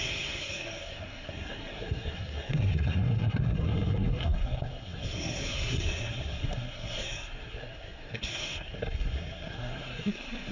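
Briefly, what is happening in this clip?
Scuba diver breathing through a regulator, heard underwater.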